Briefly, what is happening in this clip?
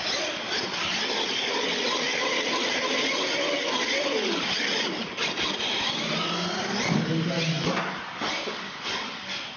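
Electric R/C monster truck motors whining and revving up and down in bursts, with tyres scrubbing on a concrete floor and a few sharp knocks from the truck landing or tumbling.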